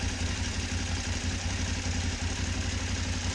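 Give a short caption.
Motorcycle engine idling steadily, heard close up from a camera mounted on the bike.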